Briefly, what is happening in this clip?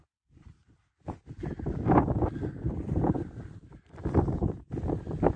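A man talking outdoors, with wind buffeting the microphone as a low rumble under his voice.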